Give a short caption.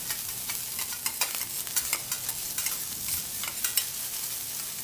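Garlic fried rice sizzling on a steel teppanyaki griddle while two metal spatulas scrape and tap against the plate in quick, irregular clicks.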